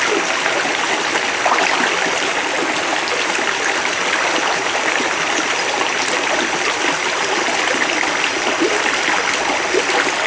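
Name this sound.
stream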